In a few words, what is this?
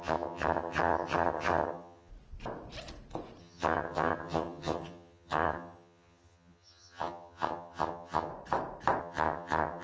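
knife chopping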